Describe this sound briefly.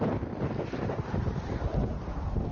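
Strong, gusty wind buffeting the microphone: a continuous low rumbling rush that swells and eases with each gust.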